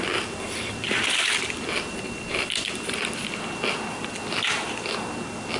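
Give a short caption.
Close-miked chewing and crunching of food, with crisp salad greens and chicken eaten off a metal fork, plus now and then a sharp click of the fork against the tray.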